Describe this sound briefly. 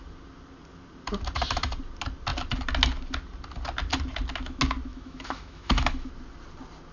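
Keystrokes on a computer keyboard as a password is typed.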